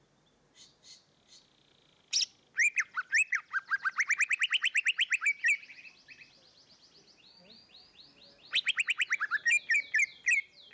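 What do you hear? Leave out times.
Lesser green leafbird (cucak ijo mini) singing loudly.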